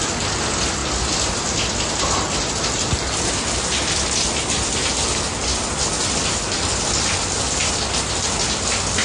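Steady rain falling: a continuous hiss with a light patter of individual drops on hard surfaces.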